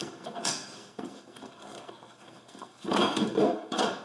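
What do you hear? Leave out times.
Hand work on metal and plastic parts around an ABS pump bracket and brake lines in a car's engine bay.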